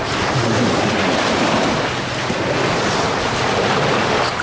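Small surf washing in the shallows of a sandy beach, with wind on the microphone; the wash swells about a second in and again near the end.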